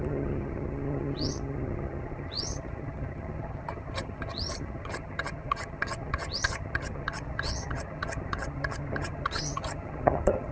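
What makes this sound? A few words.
machete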